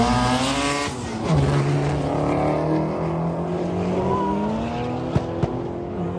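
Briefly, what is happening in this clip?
Car engine held at high revs.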